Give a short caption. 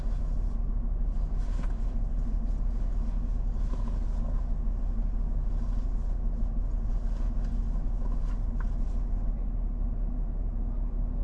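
Nissan Frontier pickup's engine idling steadily.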